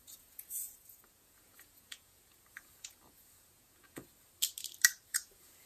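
Near-quiet room with a few faint, light clicks and ticks, then a quick cluster of sharper clicks about four and a half seconds in.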